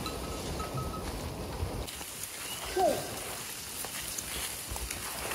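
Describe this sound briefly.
Sheep bleating.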